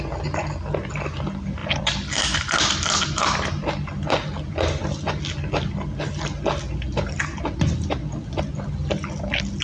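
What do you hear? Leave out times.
Close-miked eating sounds of a man eating rice and egg curry by hand: wet chewing and mouth smacks, with the squish of fingers working rice into the gravy.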